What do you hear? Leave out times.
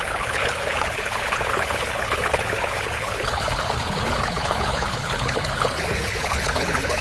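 Shallow mountain stream running over rocks.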